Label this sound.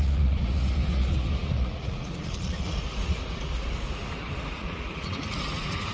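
traffic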